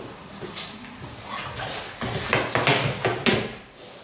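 Dog's paws and claws tapping and scuffling on a wooden floor as it moves about in play, a quick run of taps about two to three and a half seconds in.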